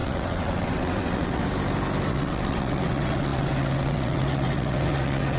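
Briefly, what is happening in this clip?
A tractor's diesel engine running steadily under load, driving a multicrop thresher through its power take-off while crop is fed in: a continuous low drone mixed with the thresher's rushing noise as chaff is blown out.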